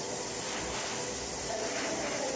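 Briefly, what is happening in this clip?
Airbrush spraying thinned lacquer paint: a steady, even hiss of air and paint leaving the nozzle.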